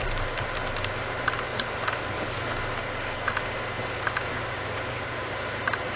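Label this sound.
computer mouse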